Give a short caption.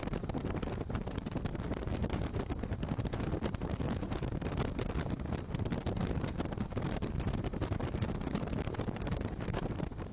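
Motorcycle cruising steadily at about 87 km/h: a loud, unbroken rush of wind on the microphone mixed with engine and road noise.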